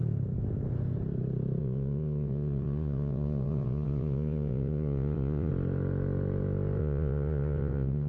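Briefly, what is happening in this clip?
Kawasaki Z125 Pro's 125cc single-cylinder engine running under way, its pitch climbing steadily.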